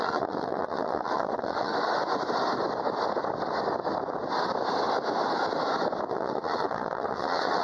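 Container freight train passing close by at speed, giving a loud, steady rushing rumble of wheels on rails.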